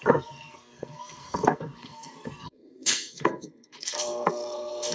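Electric hand mixer beating chocolate frosting in a glass bowl: a few short clatters in the first seconds, then from about four seconds in the mixer's motor runs steadily with a whine at fixed pitches.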